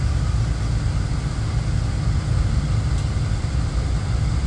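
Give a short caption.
Steady low rumble of a four-engine jet airliner at cruising altitude, heard from the ground far below.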